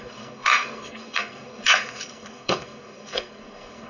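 About six sharp clicks and taps, irregularly spaced, from handling a cayenne pepper spice container, its lid and bottle knocking as it is opened and shaken.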